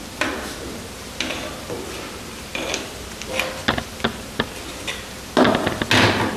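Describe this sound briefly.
Handling noise of twigs being lashed together with wool yarn.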